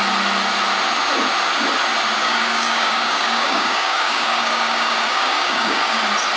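CNC router table making a fast dry run of square and circle toolpaths. There is a steady loud whirring, and under it the stepper motors whine, rising and falling in pitch every second or two as the gantry speeds up, slows and changes direction.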